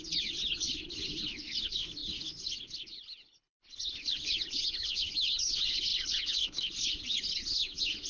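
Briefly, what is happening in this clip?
Dense chorus of many small birds chirping rapidly over a soft low background noise.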